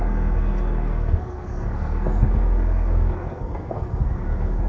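Hyundai Staria camper van's engine running at low speed, a steady low rumble picked up on the van's roof as it drives slowly over a rough dirt track, with a few faint knocks. The level dips briefly twice.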